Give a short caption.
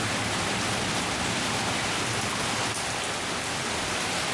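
Heavy rain pouring down steadily.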